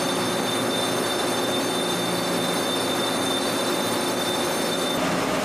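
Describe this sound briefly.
Hwacheon T-REX 210 CNC lathe hard-turning a hardened HRC62 steel shaft on a light super-finishing pass: steady spindle and cutting noise with high, steady whining tones.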